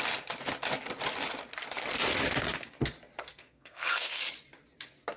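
Dry penne pasta rattling and clicking as it is handled, then a short rush of pasta poured from a cup into the pot about three and a half seconds in, followed by a few scattered clicks of settling pieces.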